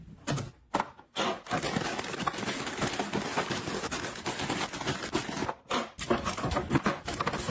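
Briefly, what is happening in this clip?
Close-up clatter of stocking plastic storage: pots set into plastic divider racks and cardboard milk cartons packed into a plastic bin, a dense run of clicks, knocks and rustles broken by a few short gaps.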